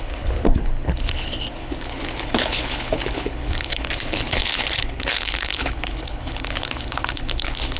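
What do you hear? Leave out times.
Hands tearing apart a breadcrumb-coated fried curry bun on its plastic wrapper: irregular crinkling of the wrapper and crackling of the crisp crumb crust and bread.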